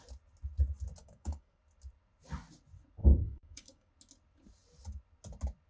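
Keys tapped on a computer keyboard in scattered, irregular keystrokes, with one heavier thump about halfway through.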